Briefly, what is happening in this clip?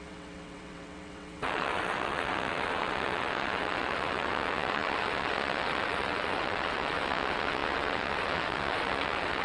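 A low steady electrical hum with a few faint clicks.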